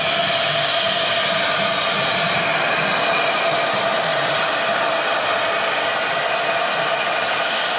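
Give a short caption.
CNC router spindle running at high speed as a fine engraving bit carves a wooden dowel turned on the rotary axis. It is a steady whine with hiss over it, unchanging throughout.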